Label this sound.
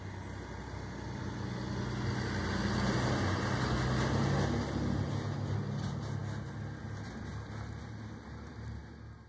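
garbage truck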